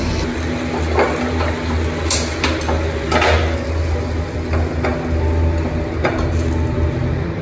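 A few irregular light clicks and taps, the loudest about three seconds in, over a steady low hum.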